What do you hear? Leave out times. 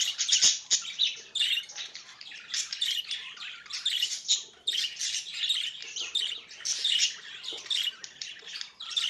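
Budgerigars chattering and warbling.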